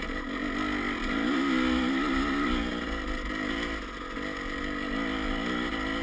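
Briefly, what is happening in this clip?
Dirt bike engine running hard while being ridden, its revs rising and falling again and again with the throttle.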